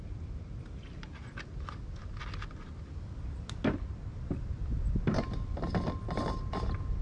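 Items being handled on a metal camp table: scattered light clicks and clinks, a sharp knock about three and a half seconds in as a plastic bottle is set down, and a burst of clatter a second or two later. A short rushing hiss comes near the end, over a low steady rumble.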